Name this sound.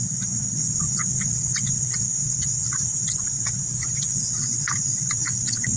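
insects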